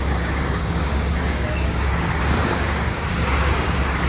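Waterfront ambience: water washing against the shore and jetty posts, with wind on the microphone and a low steady drone underneath.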